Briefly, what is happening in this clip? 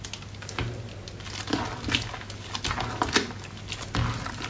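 Hands squeezing and kneading soaked, mushy bar soap: irregular soft squelches and crackles of the wet soap paste between the fingers.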